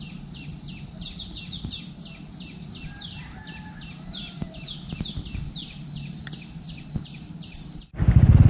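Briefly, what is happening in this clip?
Insects trilling steadily at two high pitches.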